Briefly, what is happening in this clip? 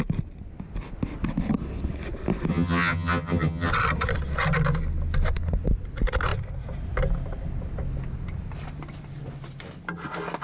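Angle grinder with a cut-off wheel cutting through a rusted steel truck rocker panel.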